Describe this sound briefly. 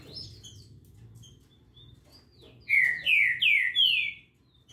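Caged songbirds singing. There are three loud phrases of quick repeated notes.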